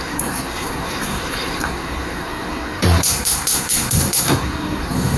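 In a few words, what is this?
gas stove igniter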